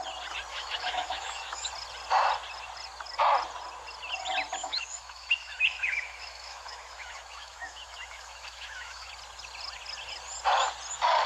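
Wild birds chirping and calling, with a fast, regular pulsing call running underneath. Four short, loud, harsh calls stand out: one about two and a half seconds in, one about three and a half seconds in, and two close together near the end.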